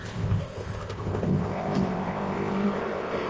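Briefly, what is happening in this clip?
UAZ-469 off-roader's engine pulling under load as it crawls up a steep gully.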